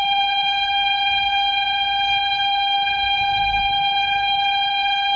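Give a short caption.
Steady, unbroken single-pitch tone from a Xiegu X6100 transceiver's speaker while the radio is in tune mode on 80 metres. It is the tuning-carrier tone: the built-in tuner is trying and failing to match a 40-metre whip on that band.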